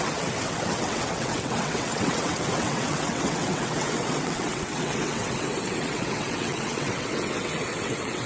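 Shallow rocky river rushing over boulders in small rapids: a steady rush of water that turns a little hissier about halfway through.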